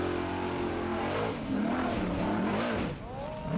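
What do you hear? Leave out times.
Formula Offroad buggy's engine revving hard on a steep sand-hill climb.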